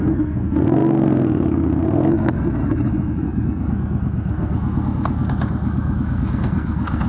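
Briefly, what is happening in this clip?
Motorcycle engine running under way.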